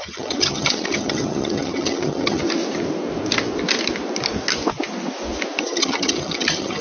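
Irregular sharp clicks and clacks over a steady rustling: the antlers of two fighting deer bucks knocking and scraping together while they wrestle in dry grass.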